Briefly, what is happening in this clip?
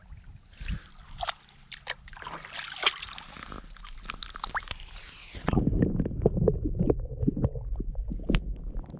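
Water splashing and sloshing against a partly submerged camera.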